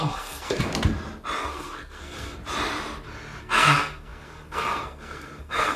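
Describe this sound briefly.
A man's heavy, ragged breathing.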